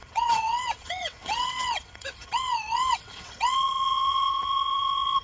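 Metal detector sounding over a buried metal target: a string of short warbling beeps near 1 kHz that bend up and down, then one long steady tone lasting about two seconds that cuts off suddenly.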